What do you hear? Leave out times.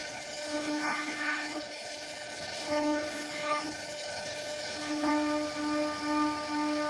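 CNC wood router's spindle whining at one steady pitch while its bit carves a relief pattern into a wooden panel.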